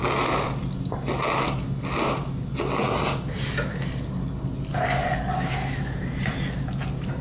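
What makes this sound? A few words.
crunching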